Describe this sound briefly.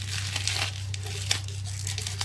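Fresh green leaves being torn by hand and crumpled into a steel grinder jar, a run of quick crackling rips and rustles, over a steady low hum.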